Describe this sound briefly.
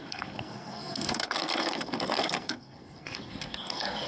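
Handfuls of bait pellets dropped into a bait boat's plastic hopper, rattling and pattering in three short spells with brief pauses between.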